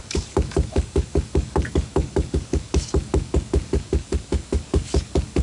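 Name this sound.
fishing reel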